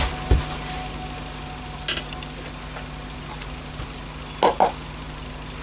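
A few light taps and clicks of small hard objects being handled on a table, the two sharpest close together about four and a half seconds in.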